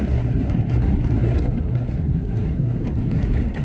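Vehicle driving on a dirt road, heard from inside the cab: a steady low rumble of engine and tyres on the gravel surface.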